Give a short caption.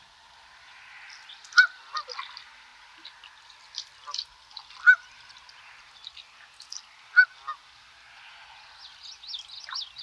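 Birds calling across open water.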